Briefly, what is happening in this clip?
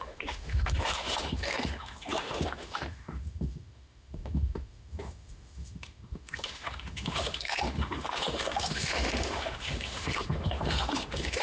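Kayak paddle strokes in calm water: the blade dips, splashes and drips, with water trickling and sloshing at the hull, over a low rumble.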